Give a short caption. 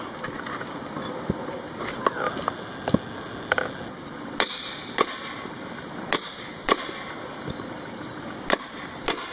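Hammer striking a steel chisel to cut a notch into a wet timber fence post.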